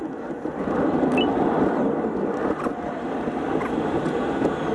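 Steady tyre and road noise heard inside a Tesla's cabin as the car drives slowly, with no engine note.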